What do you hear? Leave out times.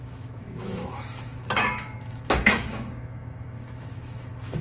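Stainless steel pot and lid knocked and clanked while being handled with oven mitts on a stovetop.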